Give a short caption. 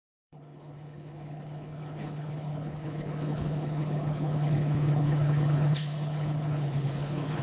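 A fire truck's engine running as it pulls out.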